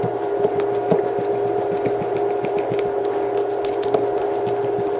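Small parts of a Shimano Curado DC baitcasting reel clicking and ticking irregularly as they are handled and fitted back together, over a steady hum.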